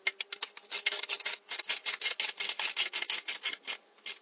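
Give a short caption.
Socket ratchet clicking in rapid runs with short pauses, faint, as nuts are run onto the car's front bumper reinforcement bracket.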